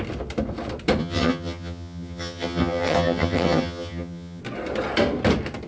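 Plastic refrigerator crisper drawer sliding on its metal slide rails as it is pushed in and pulled out, with a string of light plastic clicks and knocks, freshly refitted on a new support bracket.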